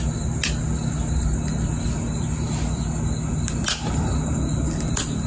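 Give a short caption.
Pressure flaking a jasper blade.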